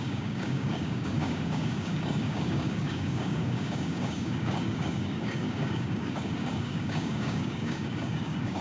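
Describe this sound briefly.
Empty open-top freight wagons of a goods train rolling past, their wheels clicking over the rail joints in a steady, unbroken rumble.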